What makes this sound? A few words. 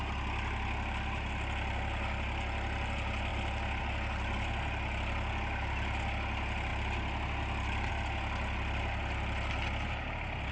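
tractor engine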